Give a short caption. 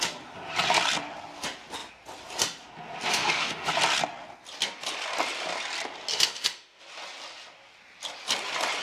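Two die-cast Hot Wheels cars race round and round an orange plastic track.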